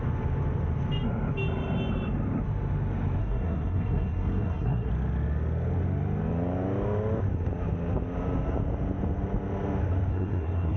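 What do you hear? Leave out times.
Triumph Street Triple RS three-cylinder engine under way in city traffic.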